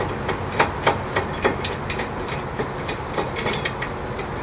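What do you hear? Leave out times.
Socket ratchet clicking in short irregular runs as the 14 mm rear caliper bracket bolts are turned out, with light clinks of metal on metal.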